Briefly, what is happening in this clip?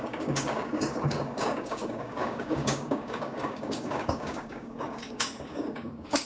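Mahjong tiles clicking and clacking as players draw, discard and push them on the tabletop, over a murmur of voices.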